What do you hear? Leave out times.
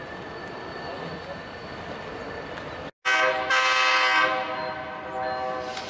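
BNSF diesel locomotive's air horn sounding.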